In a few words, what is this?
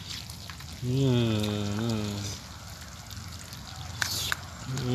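call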